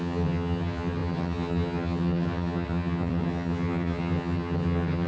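A steady low mechanical hum with a constant pitch and no sudden sounds.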